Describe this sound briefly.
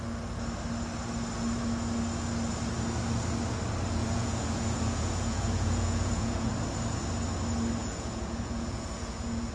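CSX diesel-electric freight locomotives rolling slowly past with a steady low engine drone.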